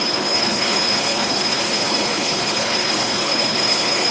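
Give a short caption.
Hoover DXA 48W3/1-80 front-loading washing machine on its final high-speed spin: a steady machine whine over a rushing hum from the motor and the fast-turning drum, unchanging throughout.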